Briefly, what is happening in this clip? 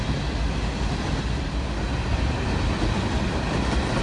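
Freight train of loaded open-top hopper cars rolling steadily past: a loud continuous rumble of steel wheels on rail, with faint high steady whining tones above it.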